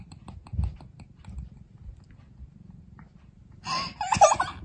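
Domestic cat's low purring while it is stroked, with faint regular clicking over the first couple of seconds. About four seconds in, a child's short giggling voice breaks in and is the loudest sound.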